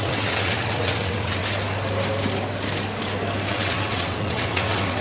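Metal shopping cart rolling over a tiled supermarket floor, its wheels and wire basket rattling, over a steady low hum.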